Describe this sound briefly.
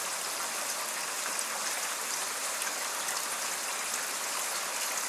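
Steady rain falling, an even hiss.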